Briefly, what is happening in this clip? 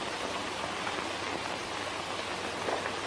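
Steady hiss over a low hum, with a few faint crackles: the surface noise of a worn 1930s optical film soundtrack.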